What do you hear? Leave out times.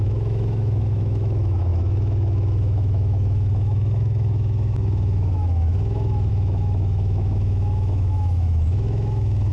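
Engine of an off-road utility vehicle running steadily as it drives slowly, with small shifts in pitch.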